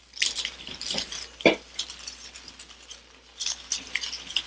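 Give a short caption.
Artificial foliage and berry stems rustling and crackling as they are handled and pushed into a grapevine wreath, in irregular short bursts with occasional small clicks.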